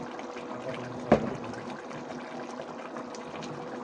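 Pot of minced beef curry simmering, with a steady bubbling hiss and a faint steady whine under it. One sharp knock about a second in.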